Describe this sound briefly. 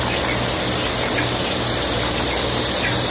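Night insects trilling steadily in one constant high-pitched note.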